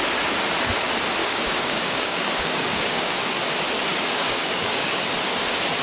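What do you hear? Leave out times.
Small waterfall spilling over mossy rock: a steady rush of falling water.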